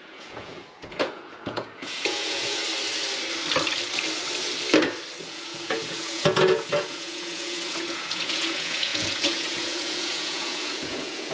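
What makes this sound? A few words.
faucet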